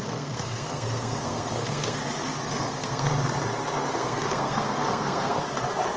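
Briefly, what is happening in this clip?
Small electric model railway tank locomotive running up an incline on its track.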